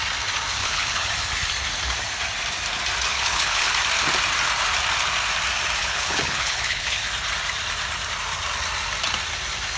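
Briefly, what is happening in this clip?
Tomy Plarail battery toy trains, including an E5 Shinkansen, running on plastic track: a steady high motor whir with fine clicking, swelling louder several times as a train passes close.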